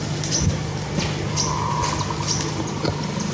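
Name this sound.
animal chirp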